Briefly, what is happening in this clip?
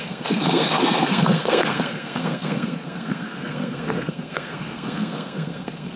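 A hooked sea trout splashing and thrashing at the water's surface as it is played in to the bank, in two bouts.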